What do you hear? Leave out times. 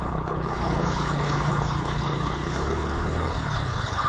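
Motorcycle engine running under the rider in city traffic.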